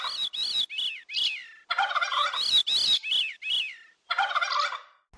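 Bird calls in three bouts, each a quick run of harsh, down-slurred notes, with the second bout the longest and loudest.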